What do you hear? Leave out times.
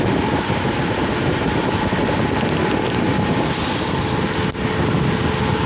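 Steady low rumbling noise, with two faint sharp clicks late on.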